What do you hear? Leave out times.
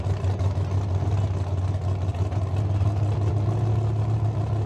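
Big-tire drag race car engines idling loudly and unevenly at the starting line.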